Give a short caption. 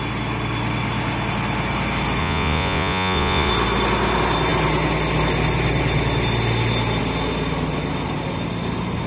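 DB class 218 diesel-hydraulic locomotive's MTU TB 11 V12 diesel engine working under load as the train pulls away, a deep steady engine note with a turbocharger whine rising slowly in pitch.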